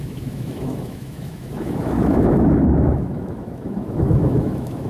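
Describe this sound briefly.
Thunder rolling in long low rumbles over steady rain.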